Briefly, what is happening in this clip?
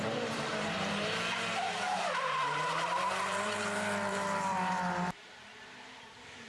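Renault Clio rally car's engine revving hard.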